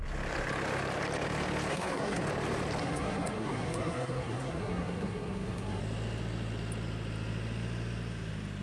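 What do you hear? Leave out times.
Jeep Wrangler driving off-road, its engine running with the pitch rising and falling.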